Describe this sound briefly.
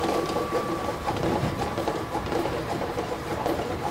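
Tomato, onion and stock sauce simmering and bubbling in a stainless steel sauté pan, with a steady fine crackle and small ticks as it is stirred with metal tongs.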